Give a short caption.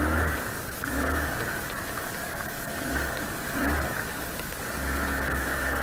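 ATV engine running while riding a bumpy dirt track.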